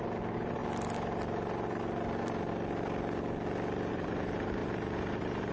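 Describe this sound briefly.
Honda VTX 1300R's V-twin engine running at road speed through Hard Krome K2 exhaust pipes fitted with Michael's Resonators.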